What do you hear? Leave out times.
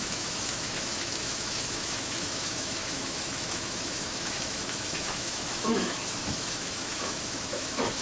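Sausage patties frying in a pan, sizzling steadily.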